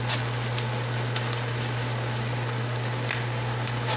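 Ground beef sizzling as it fries in a stainless steel pot, with a few short clicks.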